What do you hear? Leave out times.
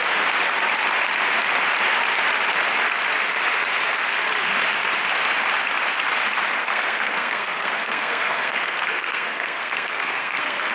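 Steady applause: many people clapping together, a dense even patter of hand claps that goes on without a break.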